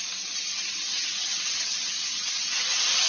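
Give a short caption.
Chopped and pressed garlic sizzling in hot oil in a cast-iron skillet, stirred with a silicone spatula as it toasts toward brown.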